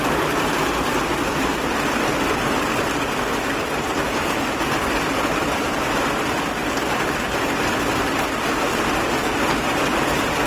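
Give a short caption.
Heavy rain falling steadily, an even rush of sound that does not let up.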